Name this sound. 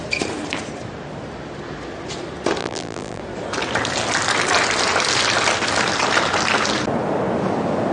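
tennis rally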